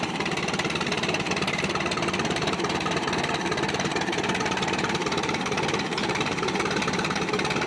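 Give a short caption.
Farmall F-20 tractor's four-cylinder engine running steadily, with a fast, even beat of firing pulses.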